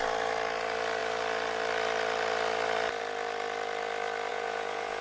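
Electric air pump running steadily as it inflates a flat bicycle tire, then cutting off suddenly near the end.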